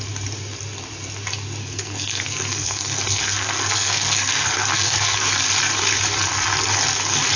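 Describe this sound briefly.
Hot oil sizzling and crackling in a wok as sliced onion and dried red chillies fry.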